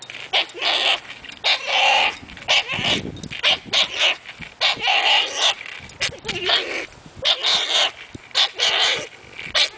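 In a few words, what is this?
dog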